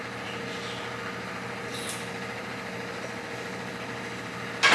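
Steady low hum and hiss of a running kitchen appliance, with a faint steady tone in it. Near the end a sudden loud clatter cuts in.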